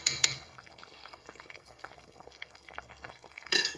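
Curry simmering in a pan, bubbling softly. It opens with a quick run of taps, about eight a second, that stops after half a second, and near the end a utensil gives a brief ringing clink.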